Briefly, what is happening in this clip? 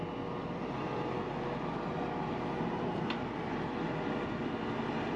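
A 70-ton rotator wrecker's diesel engine running at raised idle to drive its hydraulics, a steady, loud mechanical drone with a hum in it while the rig is worked from the rear controls.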